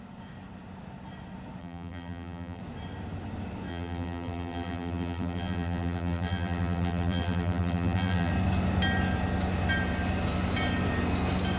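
A train approaching and passing close by: a low steady hum grows louder over about seven seconds, then holds while wheels click over the rail joints again and again.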